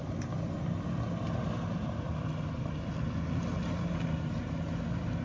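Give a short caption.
A Jeep Wrangler's engine running low and quiet as it crawls over rocks.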